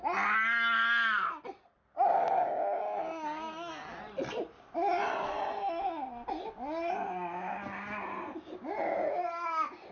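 A toddler crying in a string of wails with short breaks, the longest about one and a half seconds in. The child has just woken from sleep in the night.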